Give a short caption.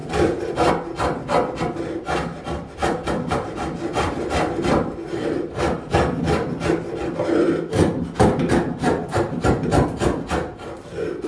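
A drawknife scraping along the live edge of an oak slab in quick, repeated strokes.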